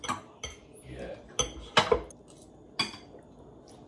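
Metal forks and spoons clinking and scraping against ceramic plates and a bowl while eating, a string of sharp irregular clinks with the loudest about two seconds in.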